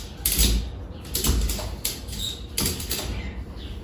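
Strap of a furniture-moving dolly being pulled snug against a vending machine: irregular metallic clicks and knocks from the strap hardware, with dull low thumps as the dolly shifts.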